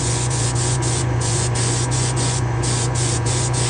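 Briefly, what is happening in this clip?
Airbrush spraying paint with a steady hiss, broken by many brief stops of the trigger, over a steady low hum.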